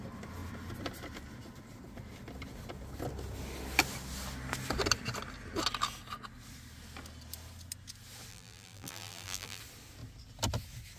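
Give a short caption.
Plastic dashboard trim of a 2015 Hyundai Sonata being handled and pressed back into place around a new head unit: scattered clicks and knocks.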